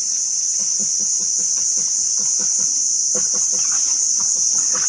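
Steady, high-pitched drone of insects in the forest canopy, unbroken throughout, with soft, irregular low rustling beneath it.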